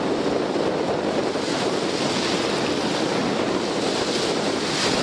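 Steady wash of small waves breaking in the shallows, with wind rushing across the microphone.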